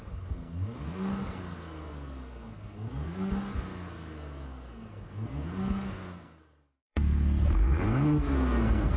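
A 2024 Porsche Cayenne's 3.0-litre turbocharged V6 is revved through a Capristo valved aftermarket exhaust. There are about four rev blips with the exhaust valves closed, then a brief cut, then about three much louder blips with the valves open.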